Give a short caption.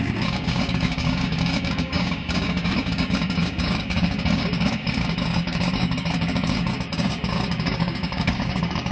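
Turbocharged drag-racing Mustang's engine idling loudly and steadily.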